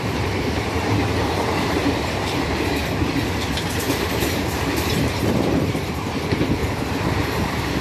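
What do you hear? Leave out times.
An Indian Railways WAP5 electric locomotive sounds one long horn note as it runs through the station at speed.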